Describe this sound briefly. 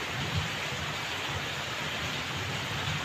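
Heavy rain falling steadily and streaming off a roof's edge onto the ground.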